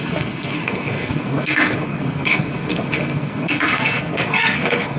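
Tomato sauce being stirred in a pan, the utensil knocking and clinking against the pan several times, most often near the end.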